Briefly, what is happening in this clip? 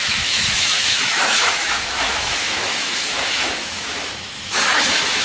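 A loud, steady hiss.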